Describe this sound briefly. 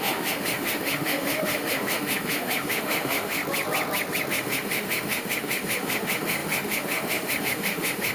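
CO2 laser engraving machine running as its head rasters back and forth engraving a granite tile.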